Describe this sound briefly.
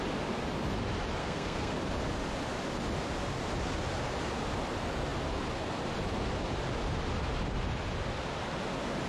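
Small waterfall splashing steadily into its plunge pool: a constant rushing hiss of falling water.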